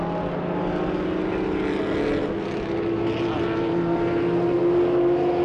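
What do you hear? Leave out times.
Engines of several 1960s cigar-shaped historic formula cars running together as they lap a circuit, their overlapping engine notes rising and falling in pitch.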